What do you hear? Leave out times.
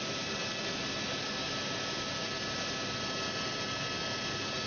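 Helicopter in steady flight heard from inside the cabin: a constant dense rush of engine and rotor noise with several steady high whining tones running through it.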